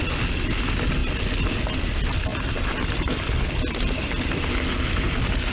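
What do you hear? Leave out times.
Mountain bike riding down dirt singletrack: a steady rumble of tyres and wind on the microphone, with frequent rattles and clicks from the bike over rocks and roots.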